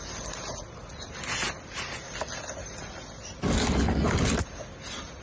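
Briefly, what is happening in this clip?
Black bubble-lined plastic mailer crinkling and rustling as it is pulled open by hand, with small cardboard boxes slid out and handled.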